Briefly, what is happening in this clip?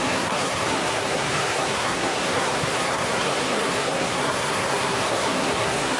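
Stream water rushing steadily over rocks, a dense, even rush.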